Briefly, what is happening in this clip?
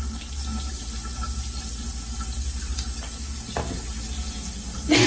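Tap water running steadily into a bathroom sink.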